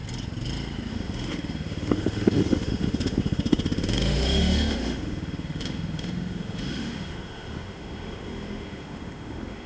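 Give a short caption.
Trials motorcycle engine idling and revving in short throttle bursts.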